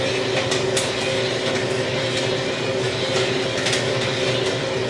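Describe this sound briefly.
Small drum coffee roaster running with a steady mechanical hum, while the beans inside pop with scattered, irregular sharp cracks. This crackling is first crack, the cue to lower the burner and open the exhaust valve.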